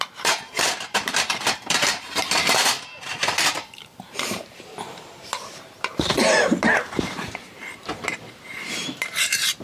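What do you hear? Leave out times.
Cutlery clinking and scraping against plates as cake slices are served: many light, irregular clicks.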